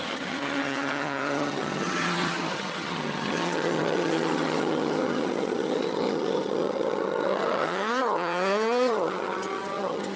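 Brush cutter engine running and revving up and down as it cuts through overgrown grass. Its pitch swoops sharply up and down a couple of times about eight seconds in.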